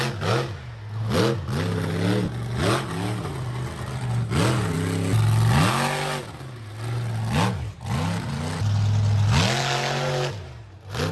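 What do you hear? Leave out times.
Monster truck engines revving hard over and over.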